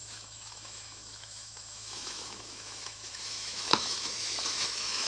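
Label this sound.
leaves rustling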